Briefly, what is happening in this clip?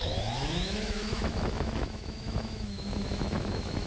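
3DR Solo quadcopter's electric motors and propellers, heard from its onboard camera.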